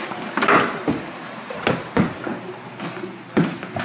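Scattered knocks and footstep sounds of people walking into a house through a door, with one sharp knock just under a second in and fainter ones later.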